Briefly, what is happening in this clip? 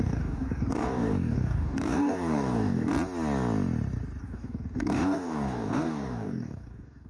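KTM 450 SX-F single-cylinder four-stroke dirt bike engine running through an FMF Powercore 4 slip-on muffler. It revs up and drops back over and over.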